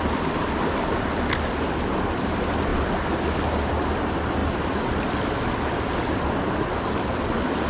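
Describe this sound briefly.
Creek water rushing steadily over rocks in a shallow riffle.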